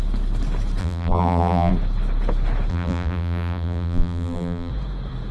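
Puppy giving a short play growl about a second in while the litter mouths and chews at a person's hand, with a fainter growl later on.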